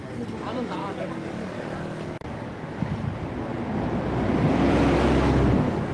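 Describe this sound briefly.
A city bus passing close by on the street.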